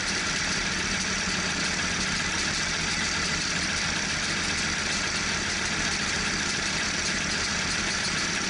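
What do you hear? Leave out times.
Several racing kart engines idling steadily, heard from on board a kart.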